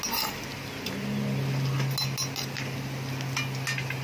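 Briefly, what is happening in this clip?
A metal spoon clinking and scraping against stainless-steel cat bowls and a plate as cat food is spooned out: a handful of short, sharp clinks.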